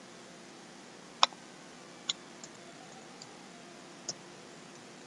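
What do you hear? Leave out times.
A few scattered clicks of a computer keyboard and mouse over a faint steady hiss.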